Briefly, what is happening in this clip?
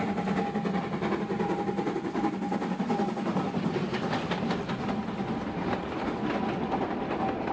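Narrow-gauge steam train approaching and passing close by, with a steady hum and the coaches' wheels clicking over the rail joints.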